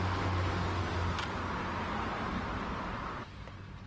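Motor vehicle noise: a steady low hum with a hiss over it, dropping off abruptly about three and a half seconds in.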